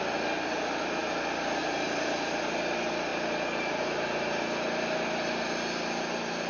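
TimberKing 1220 band sawmill's engine running steadily at speed with the band blade turning, the sawhead worked along a hemlock log.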